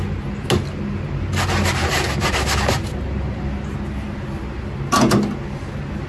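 A steel carpenter's square set down into a plastic tub of thinner: a sharp tap just under half a second in as it meets the tub, then two bursts of noise from the liquid and metal, about one and a half and four and a half seconds in.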